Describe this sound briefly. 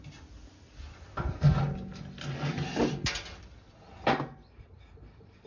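Irregular knocks, clanks and scraping of the metal wheel head of a Venco pottery wheel as it is handled and worked off its shaft.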